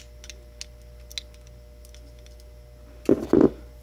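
Handling noise from small parts being fitted into a plastic current-sense module: a few faint clicks, then two loud dull knocks in quick succession a little after three seconds in.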